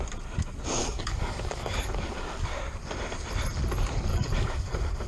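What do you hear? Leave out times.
Mountain bike descending a forest dirt trail at speed, heard through a rider-mounted GoPro: a steady wind rumble on the microphone with irregular knocks and rattles from the bike over bumps and roots.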